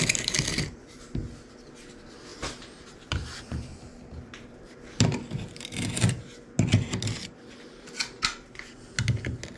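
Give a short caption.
Hand work on a glass tile wall: a utility knife blade scraping along the joints between glass tiles, with irregular clicks and taps of the tools against the tile and short bursts of scraping.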